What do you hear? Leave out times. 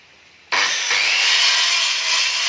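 Handheld electric circular saw ripping a long wooden board lengthwise along a rip fence.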